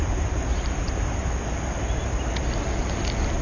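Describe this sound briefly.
Low, steady wind rumble on the microphone of a rod-mounted or handheld camera, with a few faint, short high ticks scattered through it.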